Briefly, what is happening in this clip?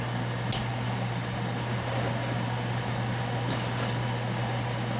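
Ninja Foodi multi-cooker's fan running steadily with a low hum under its closed crisping lid while it bakes/roasts.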